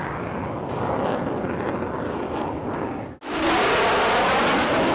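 Fighter jet engine noise as the jet flies overhead. About three and a half seconds in it cuts off abruptly, and a louder, hissier aircraft noise with a sweeping whoosh takes over.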